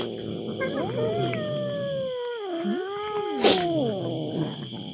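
Two or more domestic cats meowing at once in long, drawn-out wailing calls that slide up and down in pitch, begging for the fish being handed out. Two sharp clicks cut in, one at the start and a louder one about three and a half seconds in.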